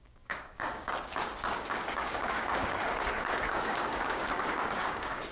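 Audience applauding. It starts about half a second in with a few sharp claps and continues as steady applause made of many overlapping claps.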